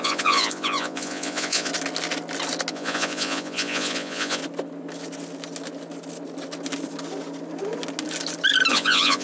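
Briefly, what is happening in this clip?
Clothes and bags being handled, heard as a series of irregular short rustles and crinkles over a steady low hum.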